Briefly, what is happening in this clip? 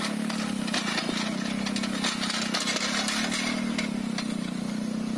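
Small walk-behind tiller engine running steadily under load while its ridger attachment cuts a furrow through soil.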